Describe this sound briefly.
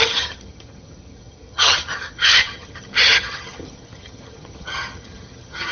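A woman's frightened gasps and sharp breaths in irregular bursts, a few of them voiced.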